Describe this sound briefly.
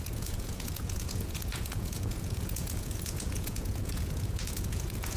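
Wood fire burning: a steady low rush of flame under frequent, irregular crackles.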